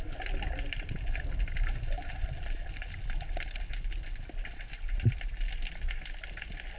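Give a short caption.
Underwater sound through a GoPro housing.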